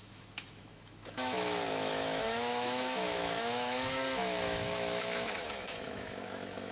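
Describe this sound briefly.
Two-stroke chainsaw cutting limbs up in a cottonwood tree.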